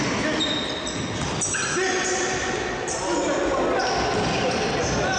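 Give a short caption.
Futsal players' sneakers squeaking in short high chirps on a hard sports-hall floor, with the ball being kicked and dribbled, all echoing in the large hall.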